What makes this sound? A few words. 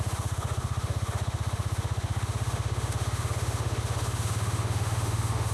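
ATV engine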